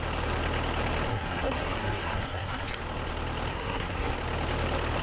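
Unimog 411's four-cylinder diesel engine running steadily while it drives a Pfanzelt cable winch that drags a log in, with a single sharp click about three seconds in.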